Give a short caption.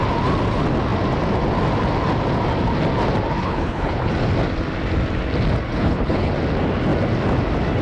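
Loud, steady wind rushing over the microphone, mixed with the road and engine noise of a moving vehicle.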